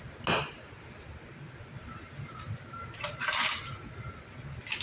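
Hard conch shells knocking on a tiled floor and against each other as they are taken from a mesh net bag: one sharp clack about half a second in, a brief rustling scrape a little past the middle, and another click near the end.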